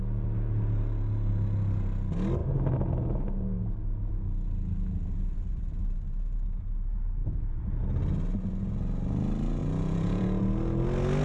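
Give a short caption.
Audi RS Q8's twin-turbo V8 exhaust, with its large resonator deleted, heard close to the tailpipe while driving.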